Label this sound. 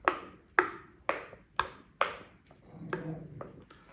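utensil clinking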